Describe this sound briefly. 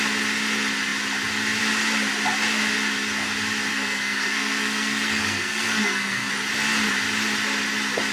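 Countertop blender motor running steadily, blending strawberries and liquid into a drink, with an even hum.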